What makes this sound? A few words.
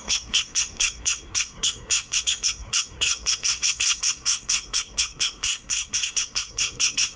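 bird chick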